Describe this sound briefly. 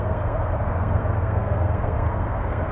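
Distant GE ES44AC diesel locomotives running as rear distributed-power units on an empty coal train, a steady low drone with the rumble of the train, fading slowly as it moves away.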